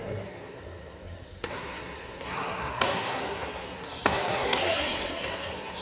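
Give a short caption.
Badminton rackets striking a shuttlecock during a rally.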